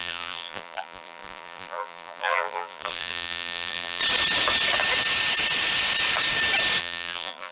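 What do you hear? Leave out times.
Handheld hot-air blower running in two spells, a steady rushing hiss with a thin whine.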